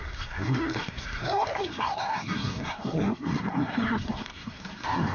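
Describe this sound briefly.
Small chihuahua-type dogs barking with short calls scattered through, mixed with people's voices.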